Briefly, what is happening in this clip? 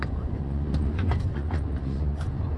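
Cabin rumble of a Nishi Kyushu Shinkansen train running on the viaduct, with scattered sharp clicks and ticks.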